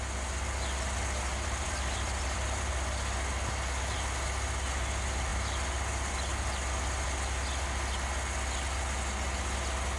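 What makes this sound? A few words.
locomotive engine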